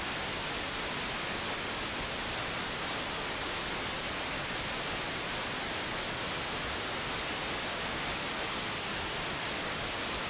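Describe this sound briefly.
Loud, steady static hiss from the empty audio channel of an analog FPV video feed recorded from the goggles.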